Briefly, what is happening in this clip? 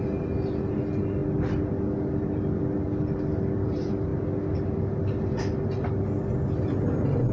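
Transilien Line P train: a steady low rumble with a constant hum.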